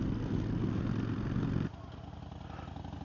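2009 Harley-Davidson Dyna Fat Bob's Twin Cam V-twin with Vance & Hines Short Shots exhaust, running steadily at cruising speed on the highway. About one and a half seconds in it cuts off suddenly to the quieter sound of the same bike's engine running at a standstill.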